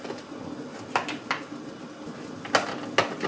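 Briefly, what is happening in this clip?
Scattered clinks and knocks of a utensil against a stainless steel stockpot of boiling broth while the scum is skimmed off.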